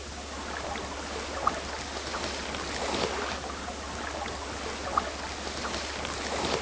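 Steady rush of a flowing river with a few faint small splashes or ticks, over a constant low hum.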